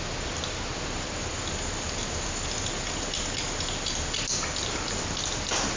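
A cat lapping water from a thin trickle at a bath tap: faint, irregular small wet clicks and drips, starting about two and a half seconds in.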